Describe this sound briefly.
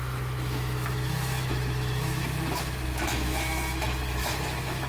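Caterpillar 307 excavator's diesel engine running steadily, with frequent irregular sharp cracks and knocks as its bucket and mechanical thumb grab and break brush and branches.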